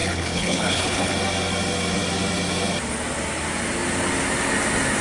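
SUV engine running under load as the bogged vehicle tries to drive out of deep mud on recovery boards. About three seconds in the engine note changes to a higher, steady pitch.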